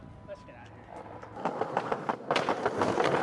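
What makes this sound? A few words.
skateboard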